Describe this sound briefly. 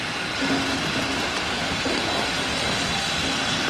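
Austerity 0-6-0 saddle tank steam locomotive working a passenger train as it approaches, the sound of the engine and rolling coaches growing steadily louder.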